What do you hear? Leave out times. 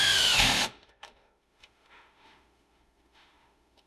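Power drill driving self-drilling screws.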